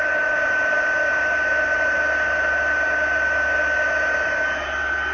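Craft embossing heat gun running, blowing steadily with a constant high whine over its airflow noise, as it melts white embossing powder on cardstock to heat-set it.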